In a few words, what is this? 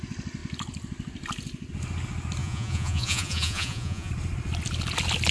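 engine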